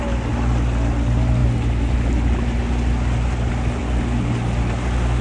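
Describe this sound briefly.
Motorboat engine running steadily under way, a low even hum, with water churning and rushing in the wake.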